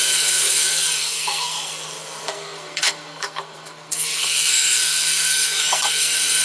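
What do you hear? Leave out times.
Hand-held rotary sander-polisher with a sanding disc running and grinding across the face of a softwood frame, a steady hiss with a thin motor whine.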